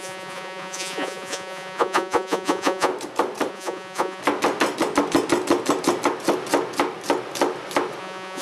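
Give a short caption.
Kitchen knife chopping garlic fast on a wooden cutting board.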